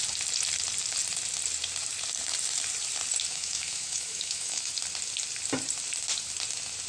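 Chopped garlic frying in hot ghee in a metal kadhai: a steady sizzle with many small crackles and pops.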